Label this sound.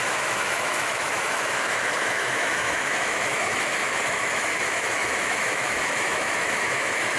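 ambient noise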